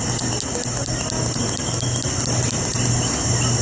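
Night insects: a steady high-pitched drone, with a quick run of sharp clicking chirps about five a second that stops about three seconds in.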